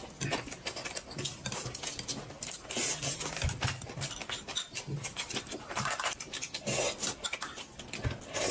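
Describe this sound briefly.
Close-up eating sounds: irregular chewing and lip-smacking, with occasional clinks of dishes and cutlery.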